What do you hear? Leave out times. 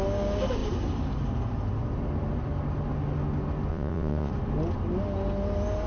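Nissan Skyline R33's turbocharged RB25DET straight-six, heard from the cabin, pulling hard through the gears.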